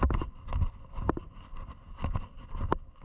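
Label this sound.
footsteps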